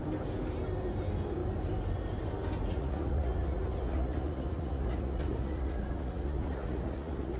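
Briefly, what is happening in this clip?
Chairlift running through its boarding terminal: a steady mechanical rumble of the haul rope and chairs passing over the station wheels, with a thin high whine and occasional clicks.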